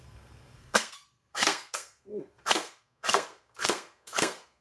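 Electric M4 airsoft rifle (AEG) firing single shots in semi-auto: a steady series of about eight sharp cracks, a little under two a second, starting about a second in.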